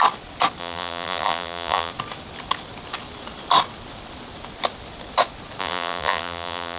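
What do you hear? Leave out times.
Pink slime, mixed with absorbent gel from a diaper, being kneaded and squeezed by hand in a ceramic bowl: faint, irregular wet clicks and snaps.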